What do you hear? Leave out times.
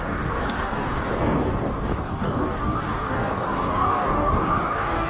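Steady rush of wind and road noise on a handlebar-mounted camera while riding a bicycle through city traffic.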